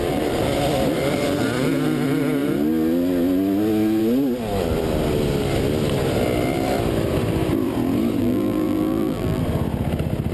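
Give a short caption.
Dirt bike engine running close by, revving up and down over and over with the throttle.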